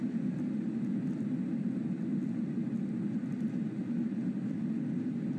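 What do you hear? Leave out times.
Steady low rumble inside the cabin of a Boeing jet airliner during its landing roll on the runway, recorded at a window over the engine.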